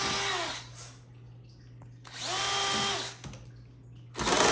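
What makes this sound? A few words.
cordless drill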